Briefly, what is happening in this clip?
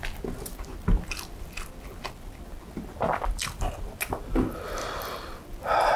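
Close-miked chewing and biting of coriander fried chicken, rice and cucumber by hand: wet mouth smacks and crunching, with many sharp clicks.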